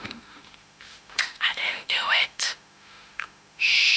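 A woman whispering a few breathy words, then a long "shh" shush starting near the end.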